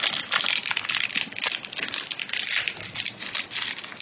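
Plastic blind-bag wrapper crinkling and crackling in the hands as it is unwrapped to free a pin, in quick irregular crackles.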